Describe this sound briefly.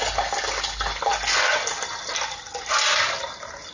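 Nitro thinner draining from a steel moped fuel tank into a plastic beaker: a pouring stream that tapers off to a trickle, with three short louder spurts as it empties.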